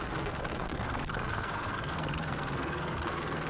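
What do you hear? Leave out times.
Motorcycle engine running through city traffic, its pitch shifting slightly as the throttle changes, under a steady rush of wind noise on the rider's camera.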